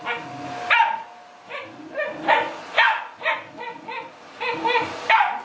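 Fluffy white Spitz-type dog barking over and over, about two sharp barks a second, at a hair dryer held close to it.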